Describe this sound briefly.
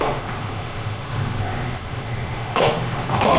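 A small blade scraping the ridged skin off a raw bitter gourd (karela): a series of short scrapes.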